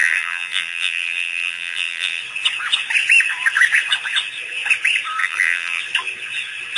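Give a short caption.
African wild dogs twittering.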